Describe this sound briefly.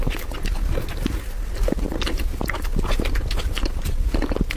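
Close-miked eating of soft chocolate mousse cake from a spoon: wet mouth and lip smacks and small clicks, many of them in an irregular run, over a low steady hum.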